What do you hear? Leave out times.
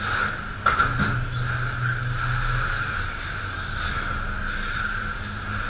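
Radio-controlled touring cars running laps on an indoor track, heard as a steady whine.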